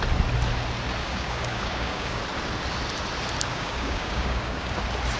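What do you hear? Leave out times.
Steady rush of a river swollen by rain, flowing fast over riffles, with a low rumble underneath.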